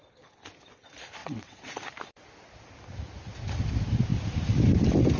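Wind buffeting the microphone outdoors: a low rumble that starts faint about three and a half seconds in and grows louder. Before it the sound is very quiet, with a few faint rustles, and it breaks off abruptly a little over two seconds in.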